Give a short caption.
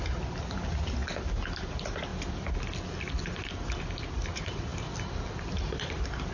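A cat eating dry kibble from a ceramic bowl.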